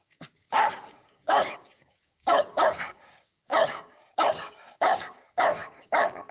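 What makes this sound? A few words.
dog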